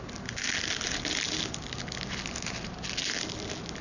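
Fork cutting down through crisp, flaky apple strudel pastry, the thin layers crackling and crunching: a long stretch of crackling from about half a second in, then a shorter, sharper crunch about three seconds in.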